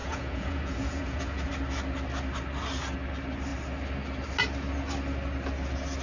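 A dog sniffing and nosing at upturned plastic bowls, with soft short sniffs over a steady low hum, and one sharp click a little past the middle.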